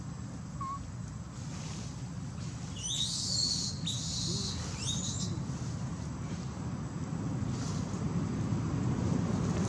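Three high-pitched squealing animal calls in quick succession, each opening with a short upward sweep and lasting under a second, about three seconds in, over a steady low background rumble.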